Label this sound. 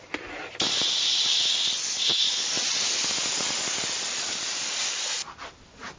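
spray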